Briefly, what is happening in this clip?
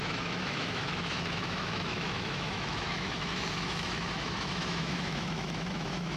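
Diesel engines of asphalt-paving machinery running steadily: a deep, even engine drone with no break.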